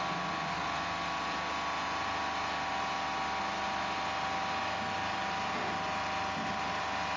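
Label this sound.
welding machine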